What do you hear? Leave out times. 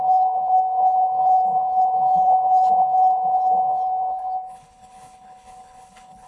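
DIY CNC mill's axis drive moving the head at a steady feed, giving a steady whine.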